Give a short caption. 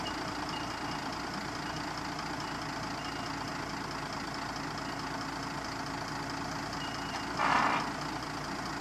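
Volvo G88 truck's diesel engine idling steadily.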